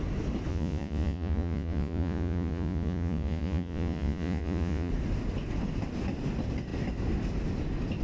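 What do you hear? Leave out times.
Electric freight locomotive hauling a long train of container wagons past at close range.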